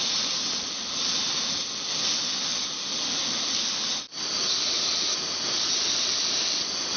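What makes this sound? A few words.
belt grinder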